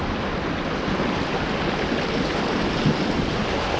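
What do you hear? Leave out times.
River water rushing and splashing through a shallow rocky riffle around the kayak, with wind buffeting the microphone.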